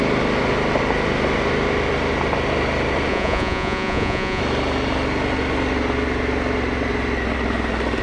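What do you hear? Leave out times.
Adventure motorcycle engine running steadily under way on a gravel road.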